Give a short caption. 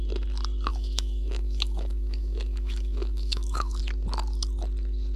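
Close-miked crunching and chewing of a hard white chalk-like block in the mouth, with many sharp irregular crunches.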